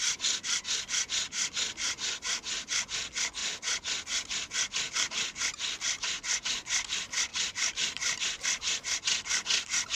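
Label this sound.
bow drill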